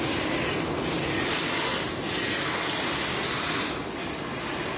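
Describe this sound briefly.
Large sheet-metal dish turning on a spinning-lathe shaft, a steady mechanical rumble and clatter.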